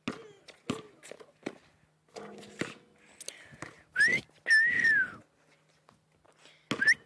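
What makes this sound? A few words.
whistling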